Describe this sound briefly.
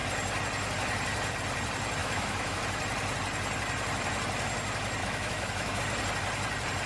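Stearman biplane's radial engine idling steadily, heard from the open cockpit.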